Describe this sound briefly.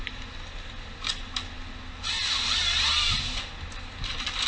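Timberjack 1470D forest harvester processing a spruce stem.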